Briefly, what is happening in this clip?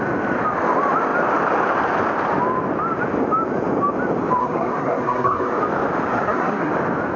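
Ocean surf breaking and washing over a rocky shoreline, a steady rushing noise with wind buffeting the microphone.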